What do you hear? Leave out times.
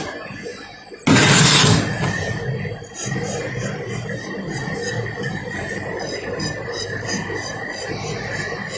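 Steel kitchen knife blade drawn back and forth across a diamond sharpening plate.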